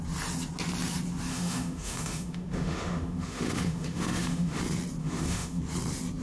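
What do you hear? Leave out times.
Baking soda crunching and squeaking as fingers squeeze and crumble it, a steady run of irregular little crunches with a few louder ones.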